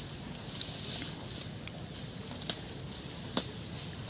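Steady, high-pitched drone of insects such as crickets or cicadas, with a few faint soft clicks scattered through it.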